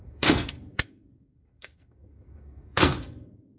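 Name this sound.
pistol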